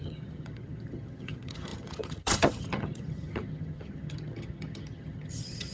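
Handling noises on a wooden deck: one sharp clunk a little under two and a half seconds in, with a few lighter knocks around it. A steady high hiss starts near the end.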